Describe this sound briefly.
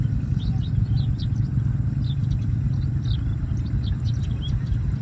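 Small birds chirping: short, high, quick chirps, one or two at a time, scattered irregularly throughout, over a steady low hum.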